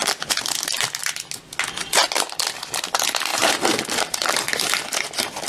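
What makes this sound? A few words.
card pack wrapper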